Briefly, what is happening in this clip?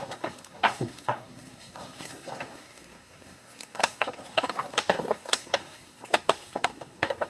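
Debris from a collapsed wooden cabin being shifted by hand.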